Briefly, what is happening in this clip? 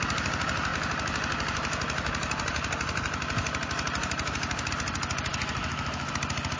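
Kubota RT140 walking tractor's single-cylinder diesel engine running hard under load while its wheels churn in the mud.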